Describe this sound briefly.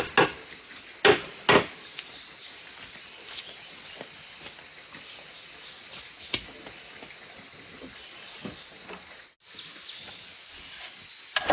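Bamboo being chopped.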